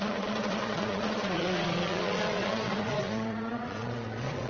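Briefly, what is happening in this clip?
Small four-cylinder Fiat 147 drag cars revving repeatedly at the line.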